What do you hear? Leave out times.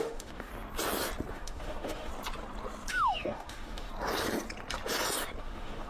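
Eating sounds: chewing and lip smacks in irregular bursts.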